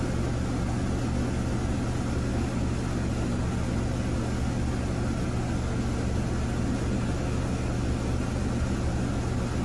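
Steady low electrical or mechanical hum with even hiss, unchanging throughout; no distinct tool clicks stand out.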